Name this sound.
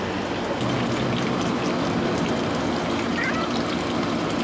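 running water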